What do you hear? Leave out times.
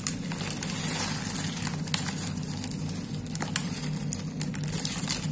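Foil snack bag of potato chips crinkling in irregular bursts as it is handled, over a steady low hum.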